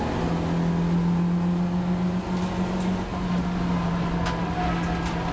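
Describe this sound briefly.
BMW Compact race car's engine heard from inside the stripped cabin, held at steady high revs.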